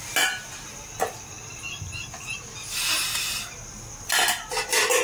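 Stainless steel tableware: a spoon clicking and scraping in a steel bowl of curry, then several loud ringing clanks near the end as a steel lid is set down on the bowl.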